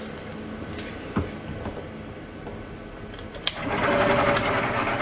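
Milling machine running with a steady mechanical hum. About three and a half seconds in, a louder whirring joins it and continues to the end.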